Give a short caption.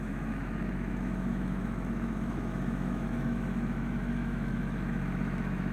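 Diesel engine of an LS compact tractor running steadily under load while pulling a box blade through loose dirt.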